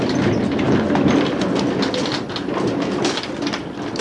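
Resort trolley running along its track: a steady rumble of steel wheels on the rails, with frequent clicks and rattles throughout.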